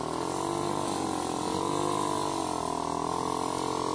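ATV (quad bike) engine running, its revs rising and falling several times.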